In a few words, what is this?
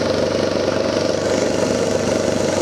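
motorcycle engine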